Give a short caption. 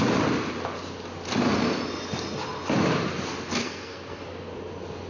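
Cardboard cartons thudding as they are set down on a tiled floor and against each other, about eight dull thuds at uneven intervals over a faint steady hum.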